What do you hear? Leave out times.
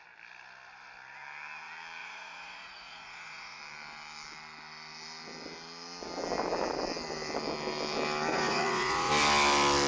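A 110cc pitbike's single-cylinder four-stroke engine revving with rising and falling pitch.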